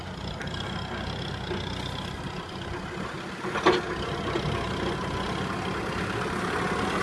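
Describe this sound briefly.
Kubota tractor's diesel engine running steadily under load as it pulls a loaded trailer through mud, slowly growing louder.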